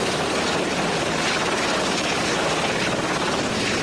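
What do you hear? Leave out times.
Sikorsky Seahawk helicopter running on the ground, its twin turboshaft engines and spinning rotors making a loud, steady noise.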